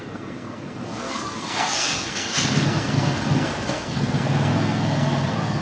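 A motor engine running, its steady low hum coming in about two and a half seconds in after a rising hiss.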